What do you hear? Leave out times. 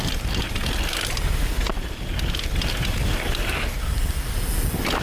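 Knolly Delirium downhill mountain bike ridden fast over a dusty dirt trail: a constant rush of wind on the microphone over tyre roar, with the bike's chain and frame clattering sharply over bumps and landings.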